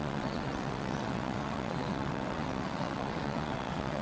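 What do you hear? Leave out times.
Steady running noise of a standing JNR Class EF64 DC electric locomotive, heard close to its side vents, with faint short bird chirps over it.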